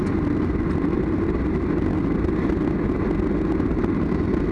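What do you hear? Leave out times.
Steady rumble and hum inside a jet airliner's cabin as it taxis after landing, its engines at taxi power, with a faint steady whine above the rumble.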